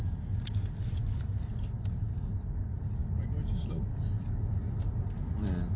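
Car road noise heard from inside the cabin: a steady low rumble of the engine and tyres as the car drives slowly along a narrow road, with a few light clicks and knocks about half a second in.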